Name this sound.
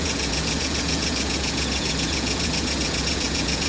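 diesel railcar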